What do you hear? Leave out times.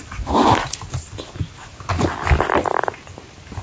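Cats growling during a rough play-fight, with short knocks and scuffles from paws and bodies.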